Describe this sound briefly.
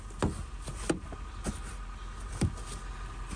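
Snow shovel scooping and knocking against packed snow.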